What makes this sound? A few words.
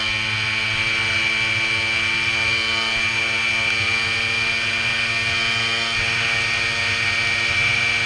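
moped engine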